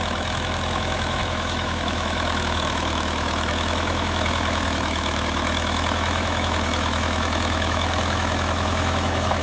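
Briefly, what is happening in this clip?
Caterpillar D3 crawler bulldozer's diesel engine running steadily with a low hum as the machine pushes dirt with its blade.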